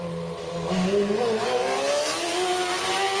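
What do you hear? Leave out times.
Slalom race car's engine revving hard as it accelerates through the cones, rising and dipping in pitch with the throttle.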